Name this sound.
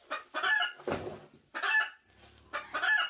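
chicken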